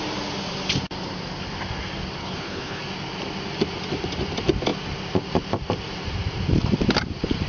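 Chevrolet Silverado pickup running at a steady idle. Its power window whirs briefly as it closes at the start, then there are a few clicks from the outer door handle being pulled, and a burst of rustling near the end.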